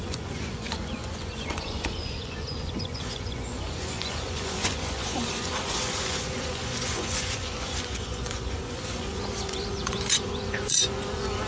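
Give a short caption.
Honey bees buzzing around an open hive box, a faint steady drone.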